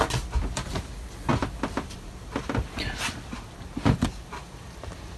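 Handling noises: scattered light clicks, knocks and rustles of plastic containers and packaging being handled and opened.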